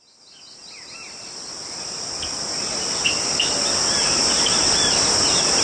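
Insects trilling steadily in a high-pitched chorus, with scattered short bird chirps. It fades in after about a second of silence.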